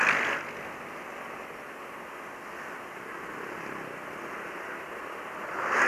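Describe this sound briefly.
Steady wind and road noise on a motor scooter's helmet-camera microphone while riding along at speed.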